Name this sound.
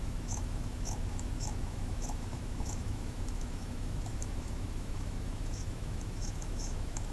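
scissors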